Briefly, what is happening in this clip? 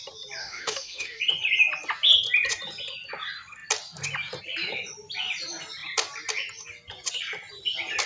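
Several small caged songbirds chirping and calling in quick, overlapping notes.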